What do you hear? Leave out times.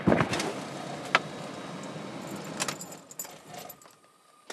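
A car running as it rolls up a gravel driveway and stops.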